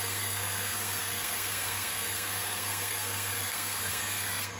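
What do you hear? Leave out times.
Shark upright vacuum cleaner running steadily while its hose and wand suck along the stair edges.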